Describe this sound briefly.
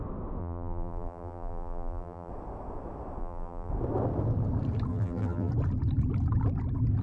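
Rushing wind and water noise.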